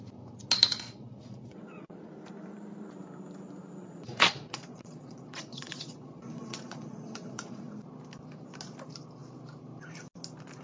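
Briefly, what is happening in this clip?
Plastic breast-milk storage bags being handled: scattered crinkles, tearing and clicks.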